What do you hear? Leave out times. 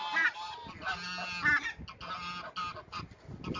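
Domestic waterfowl calling: a near-continuous run of loud, repeated honking calls with short breaks between them.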